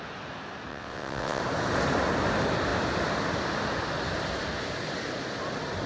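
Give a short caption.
Ocean surf breaking and washing up onto a beach.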